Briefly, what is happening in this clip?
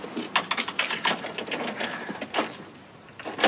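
Keys clicking, jangling and scraping in a front-door lock, a string of short sharp clicks and knocks. The key won't open the door because the lock has been changed.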